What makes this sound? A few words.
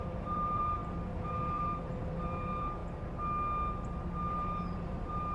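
backup alarm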